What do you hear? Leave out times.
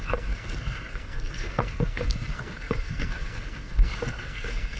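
Kayak paddle strokes: the blades dip and splash in seawater again and again, and water splashes and laps along the kayak's hull, over a steady low rumble.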